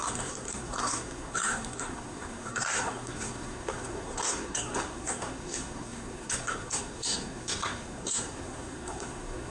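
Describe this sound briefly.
Close-miked chewing of a crispy fried chicken wing flat: irregular crunches and wet mouth smacks, a dozen or more sharp crackles spread unevenly through the chewing.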